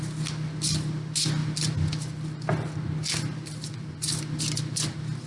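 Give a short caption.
A deck of large, slippery Starman Tarot cards being shuffled by hand: an irregular string of short card snaps as the cards slide against one another.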